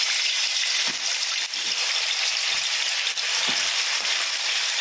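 Turmeric-marinated chicken pieces deep-frying in hot oil in a wok: a loud, steady sizzle, with a few faint knocks scattered through it.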